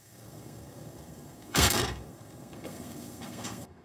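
A single sharp knock about two seconds in, ringing out briefly over quiet room tone, followed by a couple of faint soft rustles.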